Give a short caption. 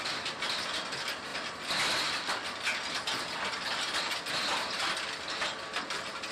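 Elho rock picker working through stony soil.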